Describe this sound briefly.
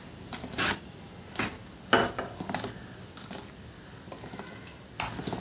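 Spatula scraping against a steel mixing bowl as dry flour and cocoa powder are stirred into a wet banana paste.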